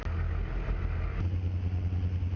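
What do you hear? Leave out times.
Passenger ferry's engine droning steadily, heard on board with water and wind noise.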